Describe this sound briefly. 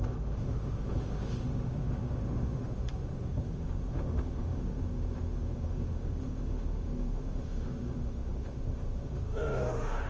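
Inside the cab of a Mercedes-Benz Actros SLT truck.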